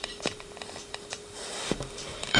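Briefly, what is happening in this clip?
A large knife cutting through a fondant-iced sponge cake, with scraping and sharp clinks of the blade on the cake board and glass plate beneath.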